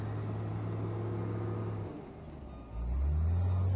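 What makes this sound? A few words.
wheel loader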